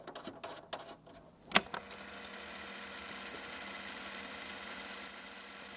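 Light, irregular metallic clicks of a nut and bolt being worked on a steel tailgate, ending in one sharp click about one and a half seconds in. After that only a faint steady hum remains.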